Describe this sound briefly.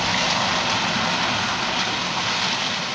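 High-rise tower block collapsing after explosive demolition charges.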